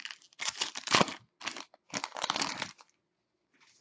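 Foil wrapper of a 2015-16 SP Authentic hockey card pack being torn open and crinkled by hand, in several short bursts over about three seconds, then falling quiet.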